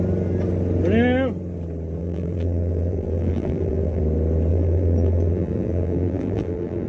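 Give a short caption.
Suzuki Jimny's engine heard from inside the cabin, pulling steadily under load up a steep dirt climb.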